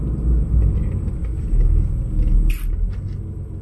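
Steady low rumble of a pickup truck driving: engine and road noise, with one short sharp click about two and a half seconds in.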